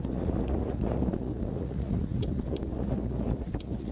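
Wind buffeting the microphone: a steady low rumbling noise, with a few faint clicks.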